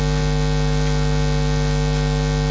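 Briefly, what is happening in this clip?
Steady electrical mains hum: one low tone with several higher overtones stacked above it, holding at an even level throughout.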